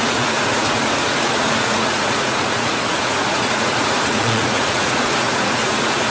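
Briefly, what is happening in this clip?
Heavy rain falling steadily on a corrugated metal roof and broad banana leaves, a dense, even hiss that does not let up.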